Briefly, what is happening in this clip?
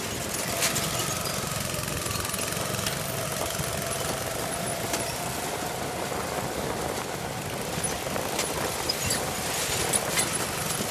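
Cessna 175's piston engine and propeller running steadily, with a few faint clicks over the drone.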